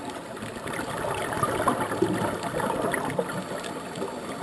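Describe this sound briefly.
Scuba diver's exhaled air bubbling from a regulator.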